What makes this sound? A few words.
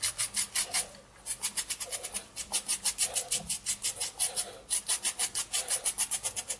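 knife scraping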